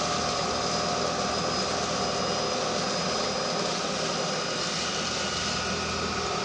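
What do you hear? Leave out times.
Roidmi cordless stick vacuum switched on.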